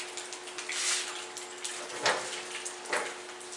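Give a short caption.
Scattered metallic clinks and taps of hand tools and parts being handled on a Simplicity garden tractor's frame under the raised seat, some sharper knocks among them, over a faint steady hum.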